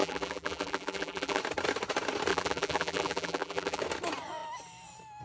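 Rapid, loud plastic clattering as two players mash the central button of a Pie Face Showdown game. It stops about four seconds in, when the spring-loaded hand flips up. A person's high cry with falling pitch follows.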